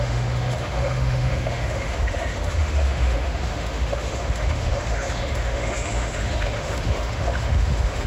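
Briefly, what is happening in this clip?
Steady background hiss like trickling or running water.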